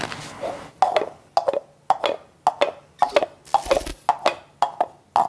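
Two coconut shell halves knocked together in a clip-clop rhythm to imitate a horse's hooves: paired hollow knocks, about two pairs a second, starting about a second in.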